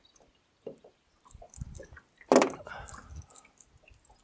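Scattered small clicks and knocks from fishing tackle being handled in a small boat, with one louder noise about two and a half seconds in.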